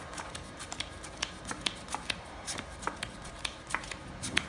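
Playing cards being dealt one at a time from a deck onto a felt table: a quick, uneven run of sharp card snaps and flicks, about four to five a second.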